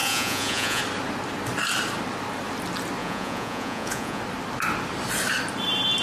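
A metal spoon scooping gravy from a stainless steel pan, giving a few light clinks and scrapes of metal on metal, the sharpest about five seconds in.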